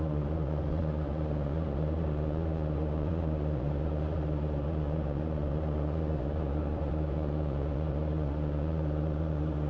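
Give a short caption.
Light airplane's piston engine and propeller droning steadily in flight, heard from inside the cockpit, with a constant low hum and no change in power.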